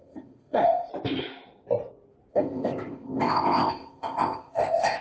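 Stainless steel kitchen containers knocking and clinking on a counter as they are handled: several separate clatters, the sharpest about half a second in.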